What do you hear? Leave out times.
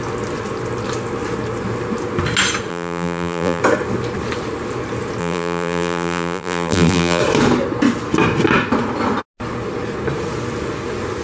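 Scattered knocks and clinks of a stockpot, its lid and utensils over a steady hiss from the pot boiling on a gas stove.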